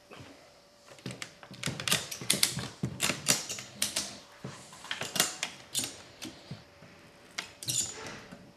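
Ratchet strap being cranked tight, its ratchet clicking in irregular runs of sharp clicks as it pulls a rising load of over 200 pounds onto a hanging crane scale.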